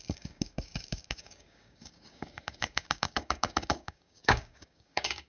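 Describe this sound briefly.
Small green resin diamond-painting drills clicking and rattling as they are tipped into a small plastic storage container.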